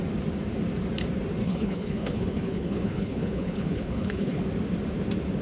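Steady hum of room ventilation, with a few faint clicks and rustles of tape and paper being handled at the tape dispenser.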